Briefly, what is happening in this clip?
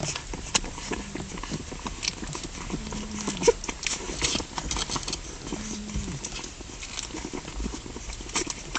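A litter of puppies suckling from their mother: faint wet sucking clicks and smacks throughout.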